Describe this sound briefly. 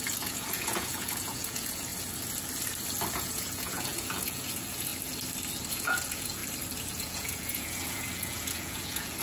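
Eggs frying in oil in a nonstick pan, a steady sizzle, with a metal spatula scraping and tapping the pan now and then.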